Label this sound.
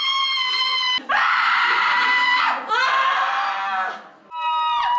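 screaming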